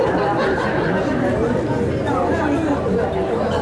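Several people chattering at once, with a cheerful shout of "Yay!" right at the start.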